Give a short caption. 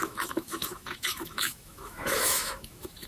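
Close-miked chewing of braised pork humba and rice: a steady run of short, wet mouth clicks and smacks.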